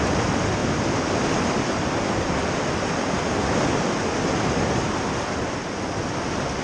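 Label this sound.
rapids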